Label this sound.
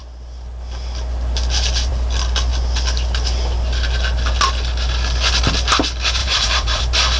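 scrubbing brush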